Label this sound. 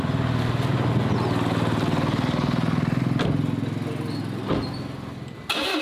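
engine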